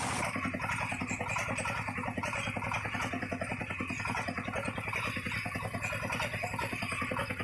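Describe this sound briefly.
Single-cylinder diesel engine of a công nông farm truck running steadily under way, with an even, fast chugging beat.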